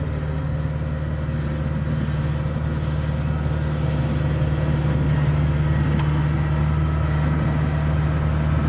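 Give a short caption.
Kubota crawler combine harvester's diesel engine running steadily, with a strong low hum.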